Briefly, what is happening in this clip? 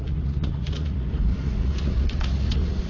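Low vehicle rumble with scattered clicks and rustles of the phone being handled.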